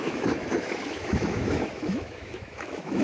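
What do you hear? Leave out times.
Small waves lapping and splashing against stone steps at the water's edge, with wind buffeting the microphone in uneven gusts.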